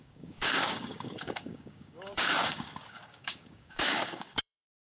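Three shotgun shots at clay targets, about a second and a half to two seconds apart, each with a short ringing tail, and a fainter bang between the second and third. The sound cuts off suddenly about a second after the last shot.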